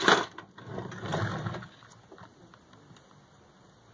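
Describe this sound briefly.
Handling noise from a small homemade RC car chassis being picked up, turned and set back down on a cutting mat: rattling and knocks.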